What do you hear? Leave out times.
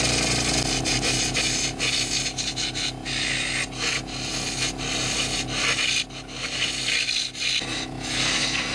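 A spinning wood-and-resin piece on a wood lathe being sanded by hand: a steady hiss with a thin, even whine.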